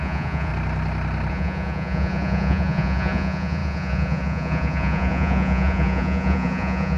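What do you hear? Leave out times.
Sonalika tractor's diesel engine running steadily under load while the BULL loader and backhoe work.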